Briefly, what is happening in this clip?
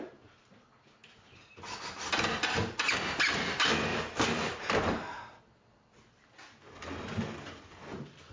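Wooden knocks and thumps of lumber being handled on a workbench: a few separate knocks.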